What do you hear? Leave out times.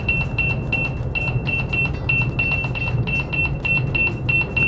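Built-in barcode scanner of a Sunmi V2s handheld Android POS terminal beeping at each successful read as it scans a barcode over and over.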